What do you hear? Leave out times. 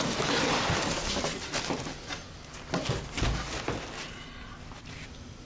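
Cardboard shipping box being opened: the flaps creak and scrape open and the plastic air-pillow packing inside crackles and rustles. A few sharp knocks follow.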